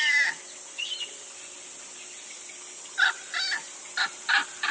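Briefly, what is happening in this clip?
Japanese macaques calling.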